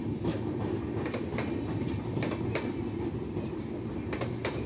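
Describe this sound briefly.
Express-train passenger coaches rolling past as the train arrives. A steady rumble of wheels and bogies runs throughout, with sharp, irregular clicks and clatter as the wheels cross rail joints.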